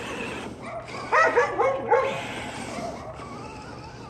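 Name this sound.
dog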